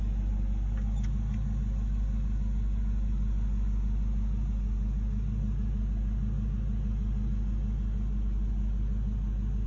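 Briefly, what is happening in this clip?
A 1940 Ford panel truck's engine idling steadily.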